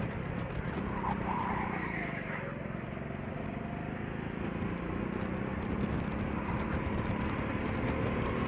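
Small-engined indoor go-kart running at racing speed under the driver. The engine note rises and falls as the kart accelerates out of corners and lifts off into them.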